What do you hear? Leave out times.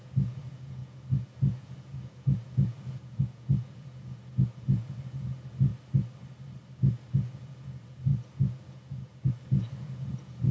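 A heartbeat: low double thumps (lub-dub) repeating at a slow, even pace over a faint steady hum.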